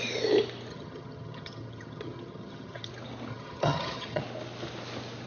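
A quiet room with a low steady hum. Faint drinking sounds come from a soda can near the start, then a sharp knock about four seconds in as the can is set down on the table, and a smaller tap just after.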